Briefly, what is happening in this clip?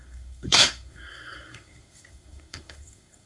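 Scattered handling noises of sewing-machine parts: a few sharp clicks and taps from the metal bobbin case, bobbin and plastic machine parts being set down and fitted.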